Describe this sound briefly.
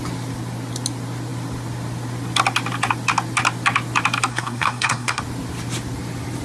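Keys of a Corsair mechanical keyboard being pressed, in quick runs of clicks that come in four bursts with short pauses between.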